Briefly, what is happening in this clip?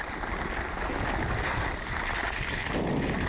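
Wind rushing over a GoPro's microphone as a skier descends, with the skis hissing and scraping over groomed snow.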